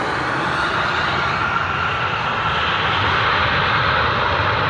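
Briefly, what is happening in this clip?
Jet airliner landing: steady engine whine on final approach.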